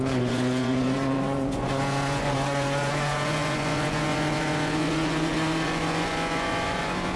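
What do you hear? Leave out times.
Spec Miata race car's four-cylinder engine heard from inside the cabin, pulling hard with revs climbing along the straights and dropping sharply several times as the driver lifts and shifts down for corners.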